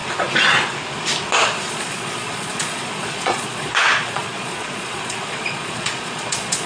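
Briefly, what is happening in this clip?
Food sizzling steadily in a cast-iron frying pan, with four louder scrapes and a few small clicks over it.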